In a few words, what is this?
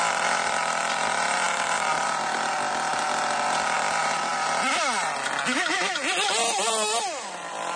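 brush cutter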